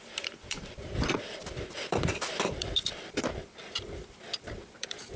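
Steel hand tools clinking and knocking as a socket and breaker bars are handled and swapped for a longer bar: a series of sharp metallic clinks, some ringing briefly.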